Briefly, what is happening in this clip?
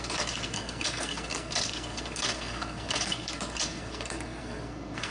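Magnif coin sorter running: coins clatter and clink rapidly as they drop through the sorter into the wrapper tubes, over a steady low motor hum.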